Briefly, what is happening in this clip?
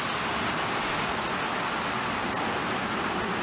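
Steady road traffic: cars and coaches passing on a multi-lane road, a continuous rush of tyre and engine noise.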